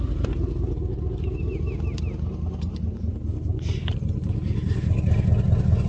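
1999 Dodge Durango's 5.9-litre Magnum V8 idling roughly with a miss, which the owner traces to an arcing spark plug wire. A few light clicks ride over the rumble, and the engine grows a little louder near the end.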